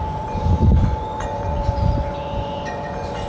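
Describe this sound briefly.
Wind chime ringing.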